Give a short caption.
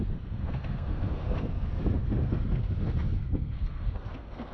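Wind buffeting the microphone with a steady low rumble, over waves splashing against the side of a small fishing boat at sea.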